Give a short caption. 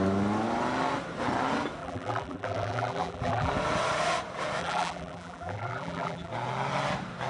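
Land Rover Discovery TD5's five-cylinder turbodiesel revving hard under load, its pitch rising and falling again and again as the truck climbs a steep rutted bank on mud tyres.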